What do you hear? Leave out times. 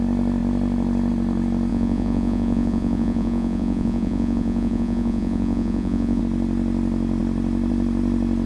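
Mazda ND Miata's four-cylinder engine cold-started through a Goodwin Racing Roadster Sport Super Street single-tip exhaust with no baffle fitted.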